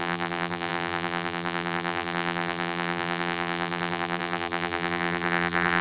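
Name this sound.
fire engine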